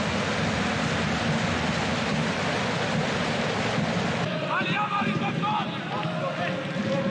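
Stadium crowd noise from a football match broadcast: a steady, even crowd sound that drops to a quieter crowd with faint voices about four and a half seconds in.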